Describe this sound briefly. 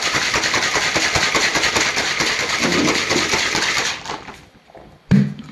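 Foil sachet of protein powder crinkling and rustling as it is opened and emptied, with clicks and taps from a stainless steel shaker.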